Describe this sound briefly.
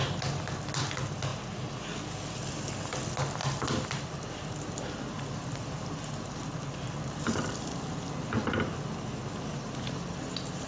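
Lachha paratha frying in ghee in a pan, a steady sizzle.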